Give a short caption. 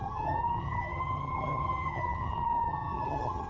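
Fire apparatus sirens heard from inside the cab while responding: one siren pulses rapidly up and down the whole time.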